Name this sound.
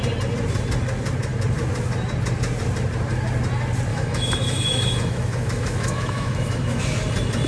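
street traffic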